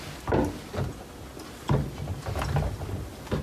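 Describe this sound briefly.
Kitchen knife cutting green peppers on a wooden cutting board: faint, irregular knocks of the blade on the board.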